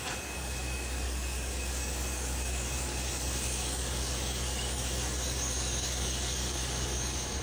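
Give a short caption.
Shop metalworking noise.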